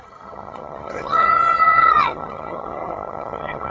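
A person in the crowd calling out a long, drawn-out "two" in the launch countdown, one loud held note lasting about a second, over a steady murmur of crowd and outdoor noise.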